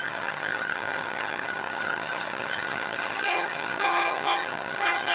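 Air horn of an approaching Florida East Coast Railway diesel freight locomotive, heard from a distance, sounding several short blasts starting a little past halfway.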